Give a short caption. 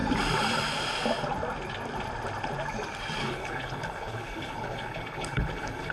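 Scuba diver breathing through a regulator underwater: a short hissing inhale.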